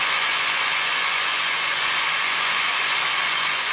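DeWalt corded angle grinder with a wire wheel running free at full speed: a loud, steady motor whine with no load on it. Its pitch starts to drop at the very end as it is switched off.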